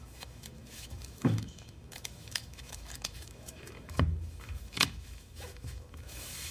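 Cards and a deck box being handled on a playing table: a few short taps and thumps, the loudest about a second in and again about four seconds in, with light rustling of cards between them.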